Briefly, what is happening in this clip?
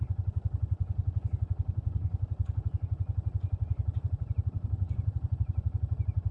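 An engine idling with a steady low rumble.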